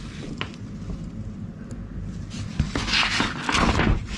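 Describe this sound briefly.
Pages of a 1964 paper magazine turned by hand.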